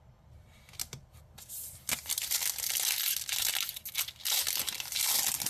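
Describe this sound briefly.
A foil trading-card booster pack being torn open by hand.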